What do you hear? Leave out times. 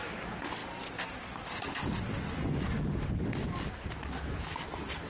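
Tennis balls struck by racquets in a clay-court rally.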